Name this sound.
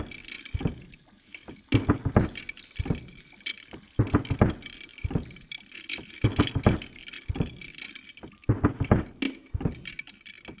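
knocking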